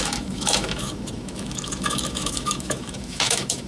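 Pieces of kiwi bark and expanded clay pebbles dropping into a plastic orchid pot and clicking against it and each other. They come in a few short rattling clusters, the loudest a little past three seconds in.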